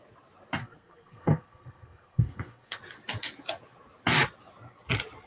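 Trading cards and a sealed card-pack wrapper being handled and opened by hand: scattered short rustles, crinkles and light taps.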